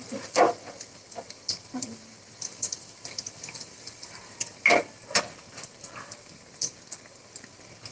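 Scattered light clicks and taps from kitchen items being handled at the counter, irregularly spaced, with a sharper knock about four and a half seconds in.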